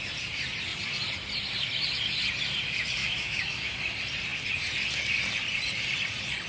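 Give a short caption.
A large flock of birds chirping together in a tree at dusk, the typical evening roost chorus. Countless short calls overlap into one steady chatter with no pause.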